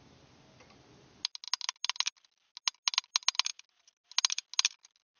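Light metallic hammer taps driving a pivot pin into the clutch pedal of a Porsche G50 pedal cluster. The taps come in several short bursts of quick strokes, starting about one and a half seconds in.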